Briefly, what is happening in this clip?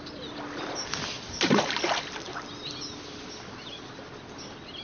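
Small birds chirping.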